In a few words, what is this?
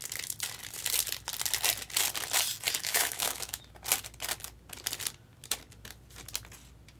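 card pack wrapper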